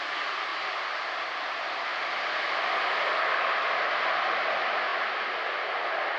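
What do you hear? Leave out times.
Boeing 767-200 jetliner landing.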